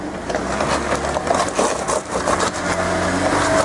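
Jeep Wrangler engine pulling under load at crawling speed, its pitch stepping up near the end, while the tyres crunch and scrape over rocks.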